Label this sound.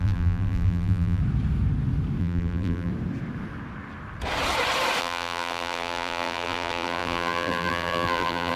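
ice auger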